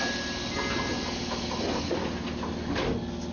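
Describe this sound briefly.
Shin-Keisei electric train standing at a platform, its equipment humming steadily.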